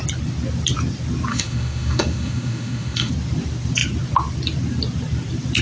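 Mouth sounds of someone chewing cotton candy: scattered small wet clicks and smacks over a low steady hum, with one louder click about four seconds in.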